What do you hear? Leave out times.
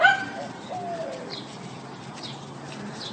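Backyard birds: a dove giving a low, steady coo in three short pieces early on, and a small bird chirping with short falling notes over and over.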